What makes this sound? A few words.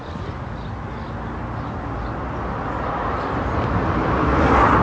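vehicle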